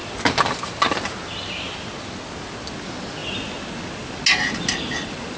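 Light metallic clicks and taps of hand tools and a nut at a motorcycle exhaust stud on the cylinder head: two small clicks about half a second and a second in, then a sharper click with a brief ring about four and a half seconds in.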